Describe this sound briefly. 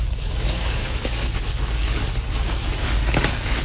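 Clear plastic bag crinkling and rustling as it is handled and opened to unwrap a folded fleece blanket.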